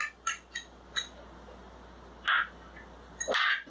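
A metal spoon clinking and scraping against glass bowls as chopped coriander is scraped into the batter. There are a few light clicks in the first second or so, then two short scrapes, the second louder, near the end.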